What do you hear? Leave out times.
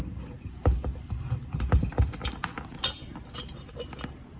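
A ceramic Christmas village house being handled and turned around.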